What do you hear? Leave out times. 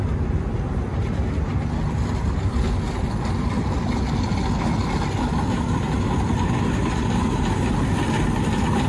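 Outdoor street ambience: a steady low rumble of traffic.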